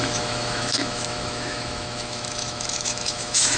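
Small scissors snipping the tip off a folded paper corner: faint, with one sharp click about a second in and a few small ticks near the end, over a low steady room hum.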